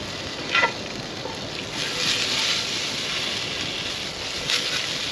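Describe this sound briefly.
Diced potatoes sizzling in a skillet over a campfire, stirred with a spatula; a few short knocks and scrapes of the spatula against the pan stand out from the steady sizzle.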